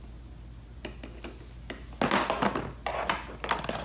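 Fidget spinners clicking and tapping against a plastic tabletop as a small child handles and spins them. A quick run of clicks starts about halfway through.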